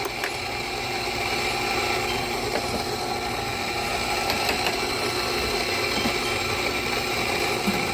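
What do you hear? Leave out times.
A steady motor hum with several fixed tones.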